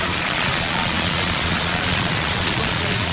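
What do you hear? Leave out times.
Steady outdoor background noise with a low rumble, and faint voices of people nearby now and then.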